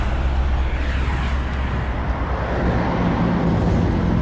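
Honda Accord CL7 running with an aftermarket Modulo exhaust, a steady low exhaust note at idle whose tone grows clearer about two and a half seconds in.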